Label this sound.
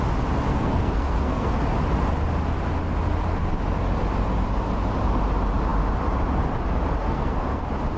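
road noise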